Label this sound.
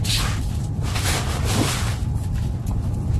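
broom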